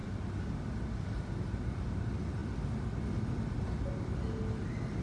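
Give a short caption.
New York City Subway R179 train standing at the platform with a steady low hum.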